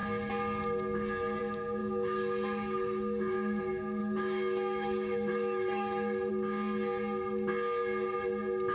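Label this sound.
church bell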